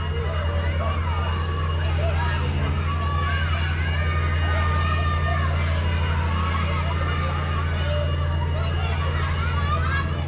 Le Pecq, France - School
Children are playing at school. At the backyard, the big drones of three industrial boats passing by on the Seine river.